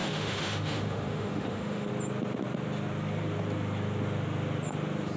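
Steady low drone of a distant lawn mower engine. In the first second, a loud rustle of a hand brushing against the phone's microphone, followed by a few light clicks and faint high chirps twice.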